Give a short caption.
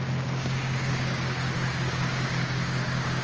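Ford F-250's 5.4-litre V8 running steadily as the truck drives through deep floodwater and hail slush, with the rushing wash of water against the truck.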